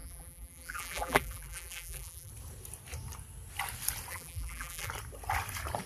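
Feet wading and a bamboo frame dragged through shallow water and mud among water hyacinth: irregular splashes and sloshing, with a few louder splashes about a second and a half, four, and five and a half seconds in.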